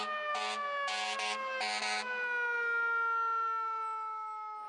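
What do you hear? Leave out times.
Fire truck siren winding slowly down in pitch.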